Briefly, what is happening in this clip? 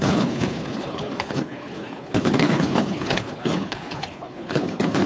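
Aerial fireworks bursting overhead.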